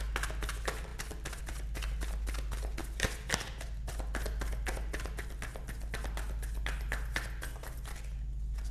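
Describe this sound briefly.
A tarot deck being shuffled by hand, a fast, steady run of small card clicks and flicks as the cards are passed from hand to hand.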